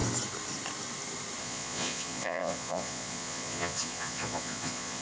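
Close-up eating sounds: chewing on pork hock, with light clicks of wooden chopsticks against a glass bowl of noodle soup and one louder mouth noise about two and a half seconds in.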